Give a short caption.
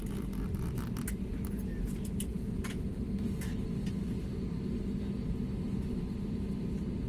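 Cabin noise of an Airbus A320-family airliner taxiing after landing: a steady low rumble from the engines and wheels, with scattered light clicks and knocks.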